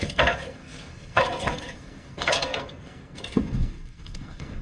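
Footsteps, about one a second, over a low steady rumble.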